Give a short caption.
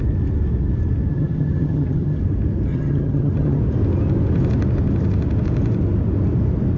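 Jet airliner landing, heard from inside the cabin: a steady engine and airflow rumble.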